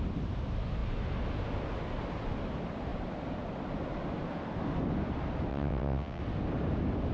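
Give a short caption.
Wind buffeting the microphone: a steady, loud rushing rumble, heaviest in the low end.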